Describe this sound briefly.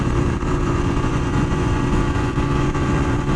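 Honda CG 125 single-cylinder four-stroke engine running steadily at highway speed under the rider, its pitch holding level, with wind rush on the microphone.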